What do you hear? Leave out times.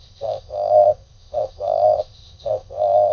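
Spotted doves cooing.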